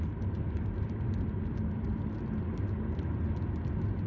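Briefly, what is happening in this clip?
Steady low engine and tyre drone of a car driving along a dual carriageway, heard from inside the moving car.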